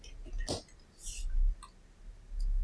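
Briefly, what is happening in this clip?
Small clicks and taps of a precision screwdriver and tiny parts against an iPhone SE's metal frame on a silicone repair mat, with three sharper clicks and dull low bumps of the phone being handled.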